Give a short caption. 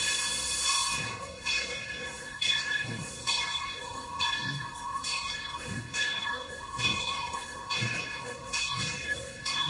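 Steam locomotive No. 40 of the New Hope & Ivyland rolling slowly in with its bell ringing steadily in regular strokes.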